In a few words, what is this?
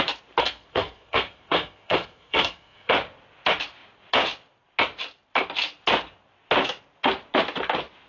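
metal mould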